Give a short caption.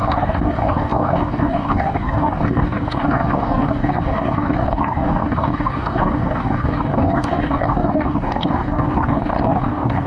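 Steady churning and gurgling of water circulating in a 55-gallon aquarium, the continuous flow of its filter.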